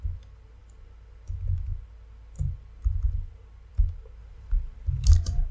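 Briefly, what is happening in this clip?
Computer keyboard keystrokes picked up by a desk microphone.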